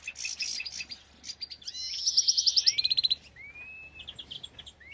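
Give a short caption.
Small finches chirping and trilling: bouts of fast, buzzy trills alternate with many short, arching call notes, with brief pauses between bouts.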